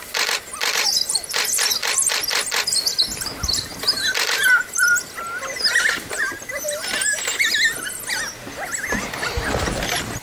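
African wild dogs twittering: many short, wavering, high squeaks as the pack crowds around a pup. A quick run of sharp clicks comes in the first few seconds.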